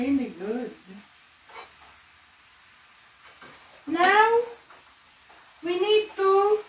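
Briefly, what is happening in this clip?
A woman's voice in short wordless vocal phrases with a sliding pitch.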